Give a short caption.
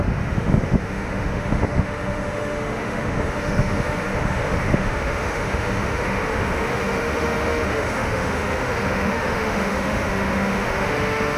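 Diesel engines of a Hitachi EX3600 mining excavator and Cat 785C haul trucks running steadily.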